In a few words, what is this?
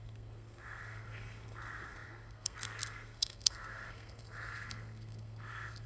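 crow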